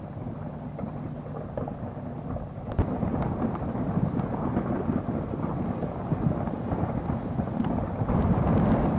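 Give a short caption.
Merapi volcano's pyroclastic flows and rockfalls rushing down the lava dome: a continuous rumble with crackling.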